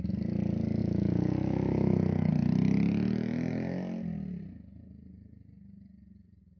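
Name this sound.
motorcycle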